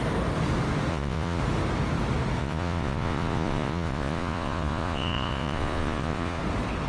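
Steady road traffic: car and bus engines running, a low engine hum under an even rumble.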